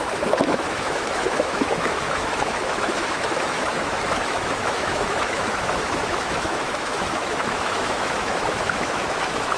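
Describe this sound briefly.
Shallow rocky stream rushing over stones in a steady wash of water.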